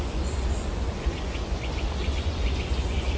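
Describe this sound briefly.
Steady, noisy outdoor ambience.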